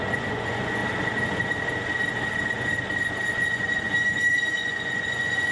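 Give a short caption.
Metal lathe running as it turns down a valve stem between centres. A steady high-pitched squeal from the cut comes and goes in three long spells over the lathe's running sound.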